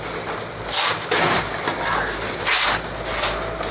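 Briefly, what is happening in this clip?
Scraping and rubbing as a metal straightedge and a circular saw are shifted on a plywood sheet to line up a cut.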